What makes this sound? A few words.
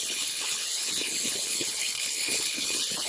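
fishing reel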